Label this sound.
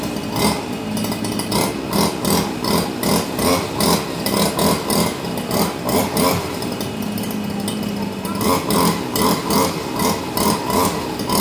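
scraping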